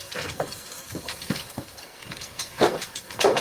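Light knocks and scuffs of someone getting up from a desk chair, then footsteps on a hard office floor near the end, two firm steps a little over half a second apart.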